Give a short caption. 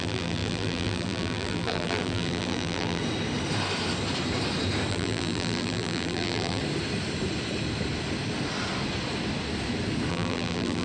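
Freight train of steel-coil flat wagons and container wagons rolling past: a steady rumble of wheels on rail, with a few knocks along the way.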